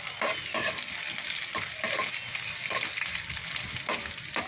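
Garlic and onion sizzling in oil in a metal wok while a spatula stirs them, knocking and scraping against the pan at irregular moments.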